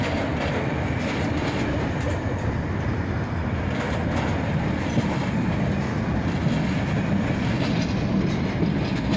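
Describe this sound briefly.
Freight train wagons rolling steadily past at close range, wheels running on the rails with a continuous clatter as they click over the rail joints.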